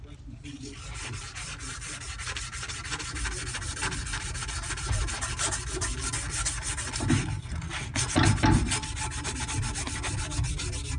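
A strip of 180-grit sandpaper is pulled rapidly back and forth around the journal of a Tecumseh Snow King snowblower crankshaft, rubbing the scored metal smooth. The rubbing starts about half a second in and pauses briefly past the middle. Two louder knocks follow before the rubbing resumes.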